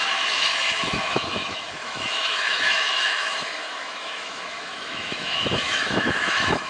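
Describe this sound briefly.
Passenger coaches of a steam-hauled train running away around a curve.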